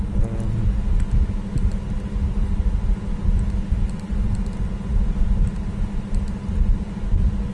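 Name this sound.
background noise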